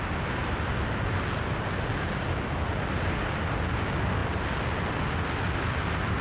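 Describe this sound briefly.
RS-25 hydrogen-oxygen rocket engine in a sustained hot fire on a test stand: a steady, unbroken rushing noise with no change in level.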